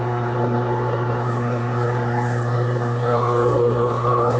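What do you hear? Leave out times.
A steady low hum with fainter steady tones above it, and a few soft clicks.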